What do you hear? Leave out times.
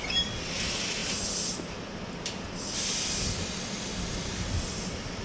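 Keihan Ishiyama-Sakamoto Line electric train at the platform: repeated hisses of air from its pneumatic brakes, coming and going in spells over a steady low electrical hum.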